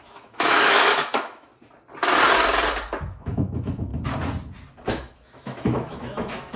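A towel rustling and swishing close up as it is spread and smoothed over a table by hand. There are two loud swishes in the first three seconds, then softer rubbing and light knocks.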